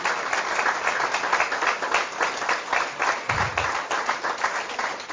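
Audience applauding: a dense, steady stream of many people clapping.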